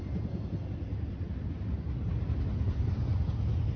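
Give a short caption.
Double-stack intermodal freight train of container well cars rolling past.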